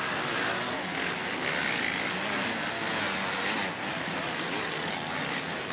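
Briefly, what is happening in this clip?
A pack of motocross bikes racing on the track, many dirt-bike engines running hard at once in a loud, continuous, dense blend of engine noise.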